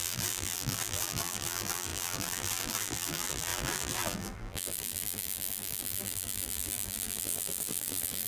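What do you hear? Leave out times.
Hand sanding block with 220-grit paper scraping back glaze filler over small dents on a car hood, in quick rhythmic back-and-forth strokes, block-sanding the filler flat so it stays only in the dents.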